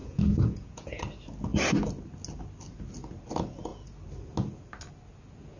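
Small knocks and clicks of a Samsung Galaxy S4 being handled on a mat and its frame screws worked with a small screwdriver. A cluster of sharp taps comes in the first two seconds, with a brief high squeak about a second in, then lighter scattered clicks.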